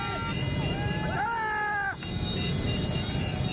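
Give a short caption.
Engines of vehicles running in a loud, steady din.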